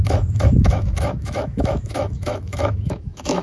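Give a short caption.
Knife chopping green chillies on a plastic cutting board.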